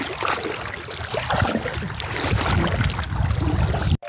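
Water sloshing and splashing as someone wades through thigh-deep wetland water, with irregular small splashes. It cuts off abruptly near the end.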